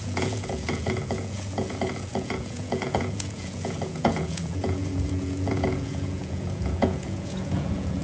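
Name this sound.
frying pan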